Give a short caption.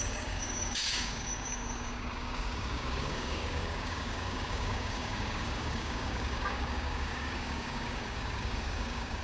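New York City Transit bus engine running and pulling away amid street traffic, a steady low rumble.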